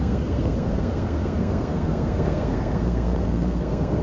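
A steady, even low rumble with no distinct events.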